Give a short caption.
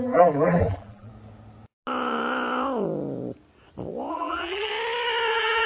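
Tabby cat yowling in anger.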